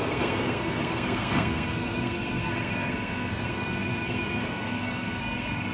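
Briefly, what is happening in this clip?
Hydraulic power unit of a plate-flipping machine running, a steady machine hum with several constant tones, while its hydraulic cylinders slowly tilt a large steel frame up.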